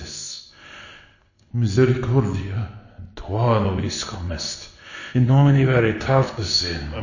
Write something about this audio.
Speech > Solo speech
Creepy Latin Speech 3 Prayer or Summoning Deep Voice
Deep voice saying random Latin words, praying, summoning, spell, chanting. Made for a story.
creepy, drama, eerie, ghost, Gothic, haunted, latin, prayer, praying, preist, scary, sinister, spookie, spooky, summoning, thrill